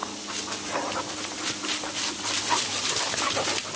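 A dog panting close by, with scattered scuffs and rustles on leafy ground and a short rising squeak right at the start.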